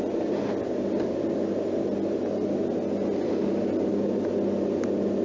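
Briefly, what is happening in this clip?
Steady low electric hum of a small boat motor running, with a few faint ticks from handling the line and fish.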